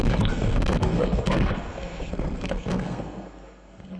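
Loud, dense crackling and knocking over a low rumble, loudest in the first second and a half and then fading steadily away.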